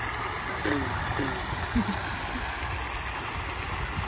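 Steady splashing of a garden pond fountain over a low rumble, with a few faint, short voice-like sounds between about one and two seconds in.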